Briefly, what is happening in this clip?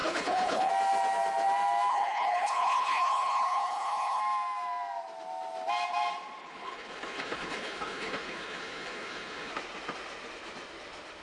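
Steam locomotive working a train: loud exhaust chuffing.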